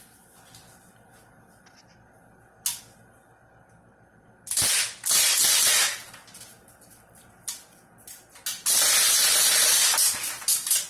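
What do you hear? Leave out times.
Full-auto BB gun firing.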